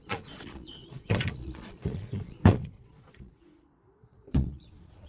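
Knocks and scrapes of a wooden OSB landing board being worked onto a pigeon loft's slot, four sharp knocks with the loudest about two and a half seconds in. Young pigeons coo and peep in the background.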